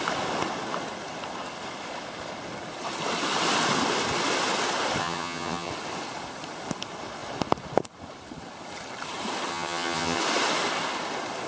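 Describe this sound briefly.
Sea waves washing in.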